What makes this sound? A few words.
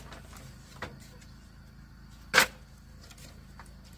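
knocks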